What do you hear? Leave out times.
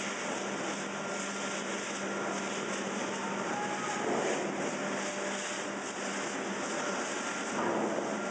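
Pet food extrusion production line machinery running: a steady mechanical din with a constant low hum and faint thin whining tones above it.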